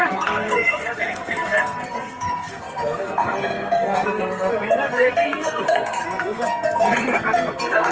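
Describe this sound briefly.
A crowd of people talking over one another, with bells on passing pack ponies and mules ringing steadily through it.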